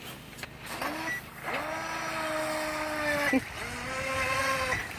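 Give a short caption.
Feilun FT012 RC racing boat's brushless motor whining at speed.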